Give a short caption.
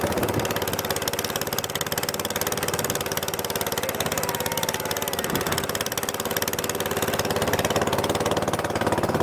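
Small boat's engine running steadily with a fast, even chugging pulse.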